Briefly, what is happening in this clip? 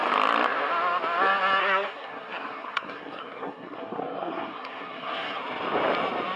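Motocross dirt bike engines revving up and falling back as they ride the track, the pitch rising and dropping over and over, with more than one bike at times.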